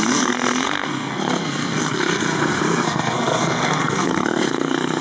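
Dirt bike engine revving as it is ridden over a motocross track, its pitch rising and falling with the throttle, then holding steadier in the second half.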